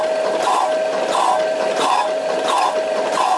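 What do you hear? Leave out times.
Power hacksaw starting up and running under coolant, its drive making a steady loud hum with a clear tone.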